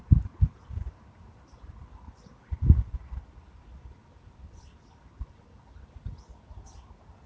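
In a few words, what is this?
outdoor ambience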